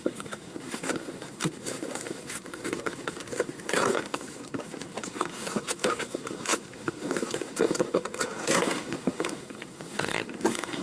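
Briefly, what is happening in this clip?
GoPro Hero 3 retail packaging of clear plastic and cardboard being broken open by hand: scattered crinkling, tearing and clicking.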